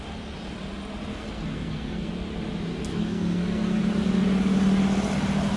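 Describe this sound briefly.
A Boeing 777's twin jet engines at taxi power as the airliner rolls past: a steady drone with a low hum that grows louder.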